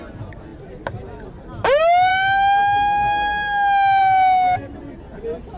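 A handheld megaphone's siren sounds once for about three seconds. It sweeps quickly up, holds a steady, slightly falling tone, then cuts off suddenly, over the chatter of a crowd.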